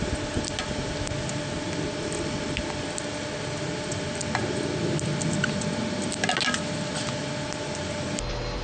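Small plastic bottles of fluid acrylic paint being handled on a tabletop: scattered light clicks and taps as caps are worked and bottles are squeezed and set down, with a quick cluster of louder clicks about six and a half seconds in. A faint steady hum sits underneath.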